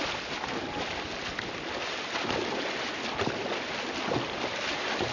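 Dragon boat under way with its crew paddling: a steady rush of water along the hull and paddle blades striking the water with each stroke, about once a second, with wind noise on the microphone.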